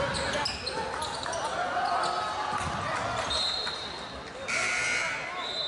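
A basketball thumping on a hardwood gym floor, with sneakers squeaking on the court and players' and spectators' voices echoing around the hall.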